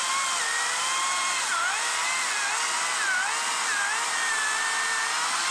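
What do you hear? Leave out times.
Makita DUC306 cordless 2 x 18 V chainsaw running flat out through a 20 cm log in normal mode, a steady electric-motor whine. The pitch dips briefly a few times as the chain loads up in the wood.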